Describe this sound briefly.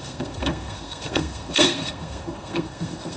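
Hand tools and wheel hardware being handled at a car wheel: small scrapes and clicks throughout.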